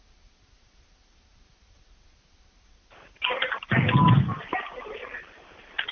Mountain View, CA, USA - Google Maps crank call
Ok, probably not from Google Maps, but these clever cranks are using a number which appears to originate from Google's HQ in Mountain View. If anyone can understand the language spoken, I'd be curious to know what she / he / it is saying. Slightly creeped out by this one, I gotta say, especially with all the news of mil intel cyber attacks from North Korea and China these days.